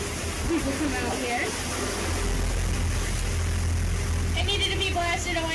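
Tour boat's engine running with a steady low rumble under a rush of wind and water on the microphone, while voices talk briefly over it.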